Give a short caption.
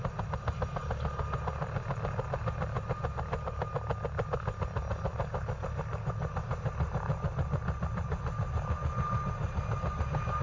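Military utility helicopter with a two-blade main rotor lifting off and flying away: fast, even rotor chop over a steady high turbine whine. The chop is strongest in the first part and softens into a smoother drone as the helicopter climbs away.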